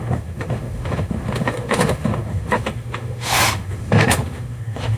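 Small metal clicks and taps as a screwdriver works at an electric drill's chuck on a wooden bench, with a brief scrape about three and a half seconds in and a sharp knock just after four seconds, the loudest sound.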